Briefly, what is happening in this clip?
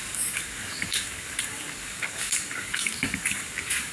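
A man chewing food eaten by hand, with many irregular, quick wet clicks and smacks of the mouth.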